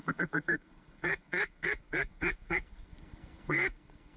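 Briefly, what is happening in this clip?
Mallard duck call blown close by.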